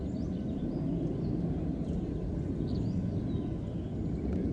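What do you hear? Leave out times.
Steady low rumble of outdoor background noise, with faint, scattered small-bird chirps above it.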